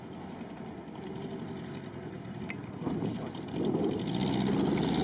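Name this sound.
car engine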